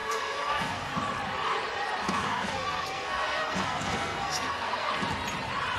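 A basketball being dribbled on a hardwood court, a steady thud a little more often than once a second, over the murmur of an arena crowd.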